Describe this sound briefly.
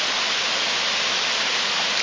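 Shallow river water rushing over a stony riffle: a steady, even rush with no breaks.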